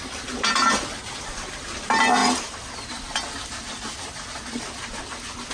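Pilaf being scooped and packed into the lamb with a utensil against a pot: three short scraping strokes about a second and a half apart, then a fainter one about three seconds in.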